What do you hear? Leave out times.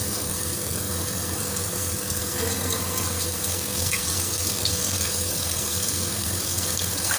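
Battered fish pieces sizzling in hot oil in a frying pan.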